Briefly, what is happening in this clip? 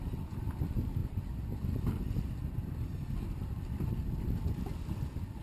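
Motorboat under way: a steady low rumble of its outboard motors and of wind and water noise against the microphone.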